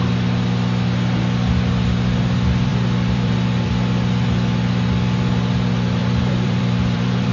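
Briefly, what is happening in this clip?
Aquarium air pumps and filter running: a steady, low electrical hum over a faint even hiss.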